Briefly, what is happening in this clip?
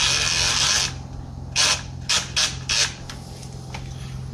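Cordless drill-driver running in several short bursts, driving small screws that fasten the cable to a remote boat drain plug.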